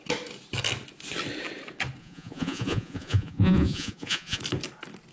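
Plastic tubing and a plastic container being handled and pushed together: irregular scraping, rustling and clicking of plastic, with a brief grunt-like voice sound about two-thirds through.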